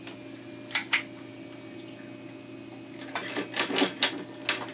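Clicks and light clatter of a pistol-grip soldering gun and its cord being picked up and handled on a cluttered desk: two sharp clicks about a second in, then a short run of knocks and clatters near the end, over a faint steady hum.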